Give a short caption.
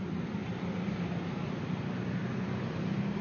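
Steady road traffic noise from passing motor vehicles, a constant low hum with no distinct events.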